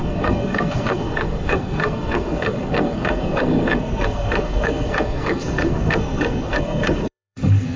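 Clock ticking steadily, about three ticks a second, with a faint steady tone behind it; it stops abruptly about seven seconds in.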